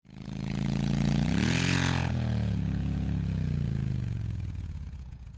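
A motor engine sound rising in pitch to a peak about one and a half seconds in, then falling and holding steady before cutting off abruptly near the end.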